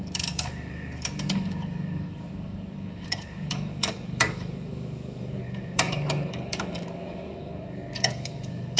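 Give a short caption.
Scattered small metallic clicks and clinks as a motorcycle's bracket, with its washers and rubber grommets, is handled and fitted back into place by hand.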